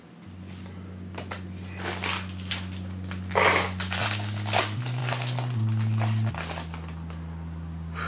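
Trading cards being handled and laid down on a play mat: a run of papery rustles, flicks and slaps, thickest in the middle. Under them, low steady tones shift in pitch a few times.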